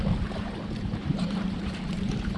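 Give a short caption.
Wind on the microphone and waves washing against jetty rocks.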